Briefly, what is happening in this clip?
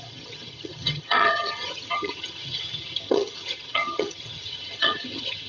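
Chicken pieces frying in oil in a coated pot with a steady sizzle, while a wooden spatula stirs and knocks against the pot.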